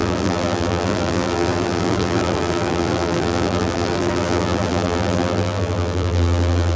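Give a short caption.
1977 Chevy pickup's small-block V8 running at a fast idle.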